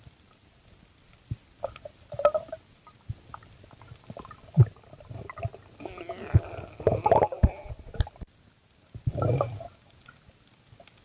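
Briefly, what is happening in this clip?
Muffled underwater sound from a diving camera's housing: gurgling bubbles and scattered clicks and knocks, with a few louder gurgling bursts.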